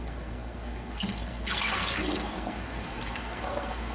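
Hot strained fruit liquid poured through a small funnel, trickling into a container for about a second, followed by a few light clicks.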